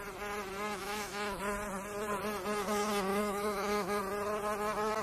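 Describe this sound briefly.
Mosquito in flight, its wingbeats making a steady whining buzz whose pitch wavers slightly.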